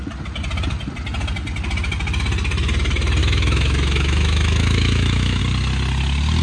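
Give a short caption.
Swaraj 855 FE tractor's diesel engine being revved hard as the tractor is driven, the throttle opened and eased off several times so the engine note rises and falls in loud surges.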